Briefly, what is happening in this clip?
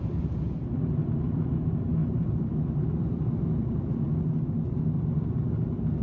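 Steady cabin noise aboard an Airbus A340-300: a deep, even rumble of engines and airflow with a faint hum.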